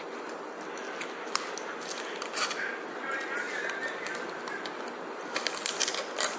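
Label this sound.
fork on foil tray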